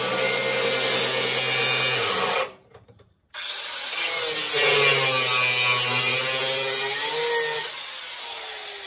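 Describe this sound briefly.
Handheld cutoff-wheel grinder cutting through the rusted sheet steel of a car's seat base and floor pan. It makes two long cuts with a short stop between.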